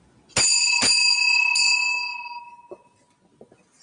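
Sacristy bell struck three times in quick succession, its clear ringing fading away over about two seconds: the signal that the priest is entering to begin Mass.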